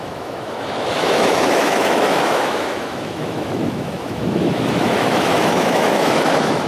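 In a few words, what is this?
ocean waves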